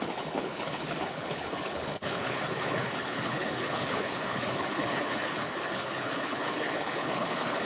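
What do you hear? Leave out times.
Gauge 1 model trains running on the track: a steady rolling clatter of wheels over the rails. The sound changes abruptly a few times, at cuts between trains.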